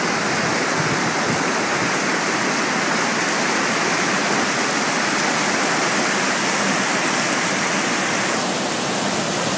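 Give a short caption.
River whitewater rapids rushing steadily over a rock-arch drop at about 925 cfs, a continuous loud roar of churning water.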